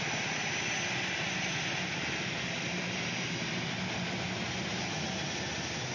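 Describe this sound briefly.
Steady sound of an AirAsia Airbus A320's jet engines at taxi power, mixed with the hiss of steady rain and tyres of road traffic passing on the wet road.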